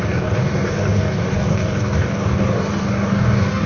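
Small motorboat's engine running steadily, with water rushing and splashing alongside the hull.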